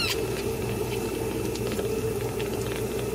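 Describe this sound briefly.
Newborn Ragdoll kittens nursing.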